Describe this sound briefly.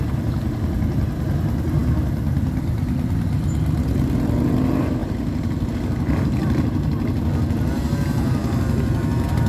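A parade of motorcycles riding slowly past, their engines running together in a continuous rumble.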